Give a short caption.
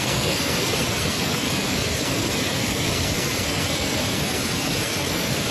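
A small mountain stream running over rocks and down a little cascade: a steady rush of splashing water.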